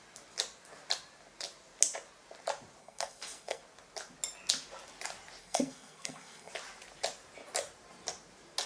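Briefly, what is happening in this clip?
Jiggly water slime (clear glue activated with baking soda and lens solution) being squeezed and poked by hand in a glass bowl.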